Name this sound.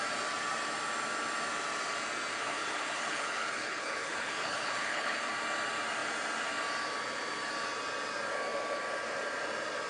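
heat gun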